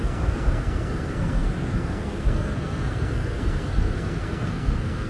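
Wind rumbling on the microphone of a small handheld camera, an uneven low buffeting over a steady outdoor hiss.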